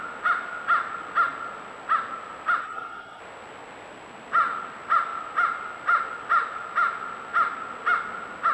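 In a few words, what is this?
animal call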